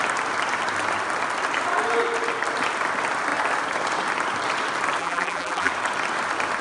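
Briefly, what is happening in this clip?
Audience applauding steadily with continuous dense clapping.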